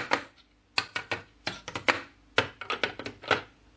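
Large plastic building blocks clacking and clicking as they are handled and pressed together: an irregular run of sharp, hard clicks, several in quick clusters.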